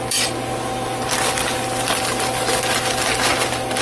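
Frozen broccoli florets going into a hot, oiled pan and crackling irregularly, with one sharp clack shortly after the start. A steady low hum runs underneath.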